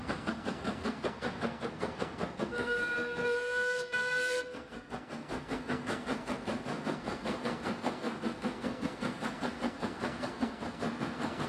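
Metropolitan Railway E class 0-4-4 tank locomotive No. 1 passing close under steam with a quick, steady beat. It sounds one long steam whistle of about two seconds, starting some two and a half seconds in.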